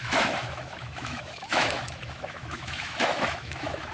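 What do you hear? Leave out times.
Muddy ditch water being bailed out with a plastic bucket.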